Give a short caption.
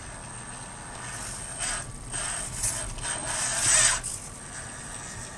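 A 1/24-scale Axial SCX24 Bronco RC crawler's small electric motor and gears whirring in short bursts as it climbs, its tyres scraping on the wooden ramps.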